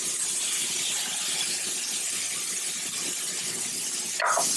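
Skillet of trout fillets and broccoli in garlic butter sizzling steadily on the heat while lemon juice is squeezed over it. A short, sharp squeak about four and a half seconds in.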